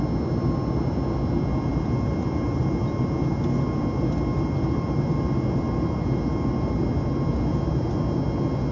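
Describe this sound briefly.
Cabin noise of a Boeing 737 MAX 8 climbing after take-off, heard from a window seat beside its CFM LEAP-1B engine. It is a steady low rumble with a thin, steady whine on top.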